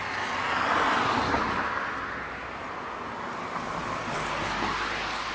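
Cars passing on the street: tyre and engine noise swells to a peak about a second in and fades, then a second, weaker pass near the end.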